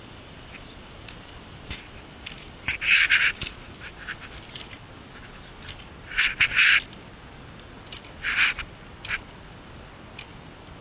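Puppy giving a few short raspy yaps a few seconds apart, the middle one doubled, with light clicks and scuffs between.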